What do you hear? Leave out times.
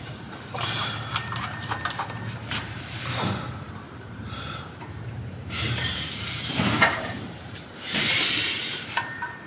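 Light metallic clinks and handling noise as an aluminum water pump pulley and its bolts are fitted by hand onto the water pump hub.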